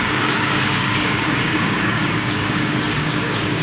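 Steady background noise with a faint constant low hum and no distinct events.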